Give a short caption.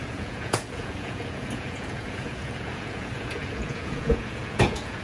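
Steady hiss and rumble of a commercial kitchen range with oil deep-frying.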